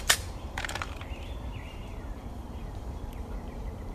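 A few sharp clicks of a pistol being dry-fired on an empty chamber, two close together near the start and a quick cluster about a second in. Under them is a steady low rumble, and a faint high warbling tone comes in the middle.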